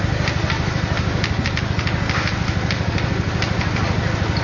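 Engine running steadily with a fast, even beat, most likely the fire engine's motor driving the hose pump, with scattered sharp cracks over it.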